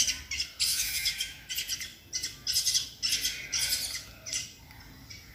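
Baby monkey squeaking: a run of short, high squeaks, about one or two a second, which thin out near the end.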